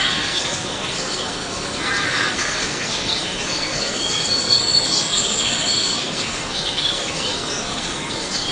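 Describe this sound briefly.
Wild birds calling and chirping on and off, with some short high trills, over a steady background hiss.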